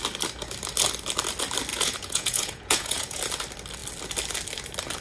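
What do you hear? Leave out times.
Plastic blind-bag wrapper crinkling and crackling in the hands as it is pulled and torn open, a dense run of small irregular crackles.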